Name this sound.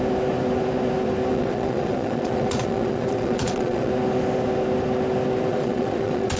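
keyboard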